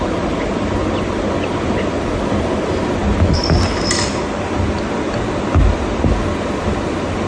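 Baby crawling and shifting on a soft bed, with a couple of soft thumps in the second half, over a steady background hiss. A brief high squeak sounds a little past halfway.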